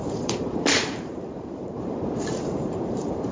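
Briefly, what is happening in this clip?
Sharp cracks of dry dead branches and twigs snapping, about seven irregular snaps.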